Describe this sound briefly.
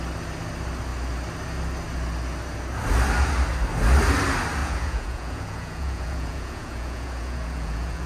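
Porsche 944 S2's 3.0-litre inline four-cylinder engine idling steadily while it warms up after a cold start.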